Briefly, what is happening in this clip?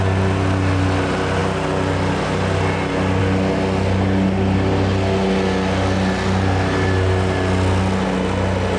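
Kawasaki FX1000V 37 hp V-twin engine of a Wright stander zero-turn commercial mower running steadily while the mower drives across grass.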